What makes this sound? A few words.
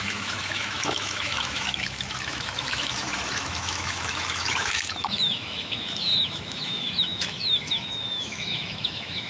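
running water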